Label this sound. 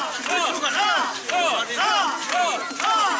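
chanting crowd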